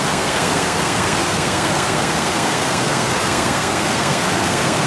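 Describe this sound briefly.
Spring-fed waterfall pouring down a rocky canyon wall and tumbling over rocks below: a steady, even rush of falling water.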